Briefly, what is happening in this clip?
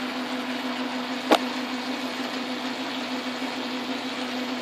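Metal lathe running at a slowed spindle speed with a steady motor hum while a 1/2 inch twist drill in the tailstock chuck cuts into the metal workpiece.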